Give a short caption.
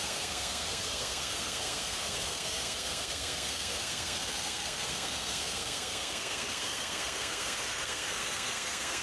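Steady, even rush of a tall waterfall's water falling and splashing.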